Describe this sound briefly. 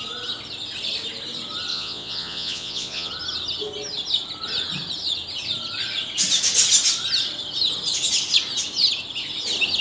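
A flock of two-week-old chicks peeping, many high, rapid cheeps overlapping.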